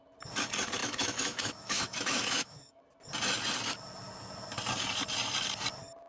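Wood-turning tool cutting the face of a birch burl block spinning on a lathe: scraping cuts in three bursts with short pauses between, the first a rapid run of strokes.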